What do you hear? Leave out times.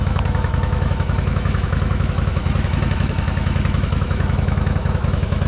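Yamaha V Star V-twin cruiser engine idling steadily, a loud, even low rumble.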